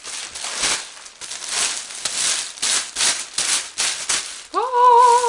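Clear plastic bag and bubble wrap crinkling and rustling as a guitar neck is pulled out of them. About four and a half seconds in, a man's voice slides up into a long held "ooh", louder than the crinkling.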